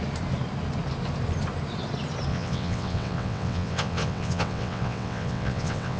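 Freshly fried bacon strips still sizzling in their hot fat, a steady hiss with small crackling pops scattered through it and a few louder pops about four seconds in.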